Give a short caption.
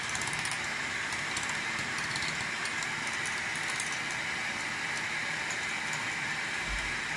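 Electric hand mixer running steadily while its beaters whip egg yolks in a glass bowl, with a few sharp clinks of the beaters against the glass.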